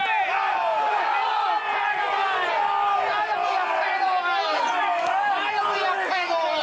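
A football crowd's many voices shouting together, loud and without a break.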